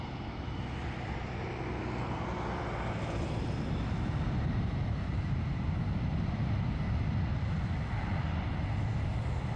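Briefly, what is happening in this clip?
Four jet engines of a Boeing 747-400F freighter at takeoff thrust during its takeoff roll.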